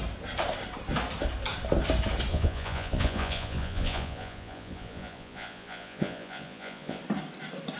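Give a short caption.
Husky puppy chewing and gnawing on the foam ankle rollers of an inversion table, heard up close through a camera strapped to her back: irregular clicks and scraping rubs.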